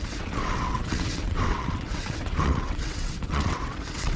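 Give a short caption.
Mountain bike racing down a rough, loose dirt trail.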